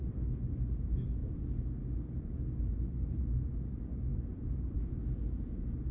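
Room tone: a steady low rumble with no speech, and a few faint ticks about half a second in.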